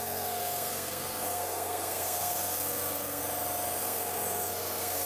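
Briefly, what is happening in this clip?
AeroPro A610 low-volume, low-pressure spray gun hissing steadily as it sprays a first coat of clear, its air set to 30 PSI. The hiss swells and eases slightly with each pass.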